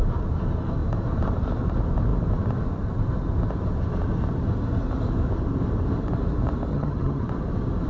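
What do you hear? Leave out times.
Freight train cars rolling past a grade crossing: a steady low rumble of steel wheels on rail, heard from inside a stopped car.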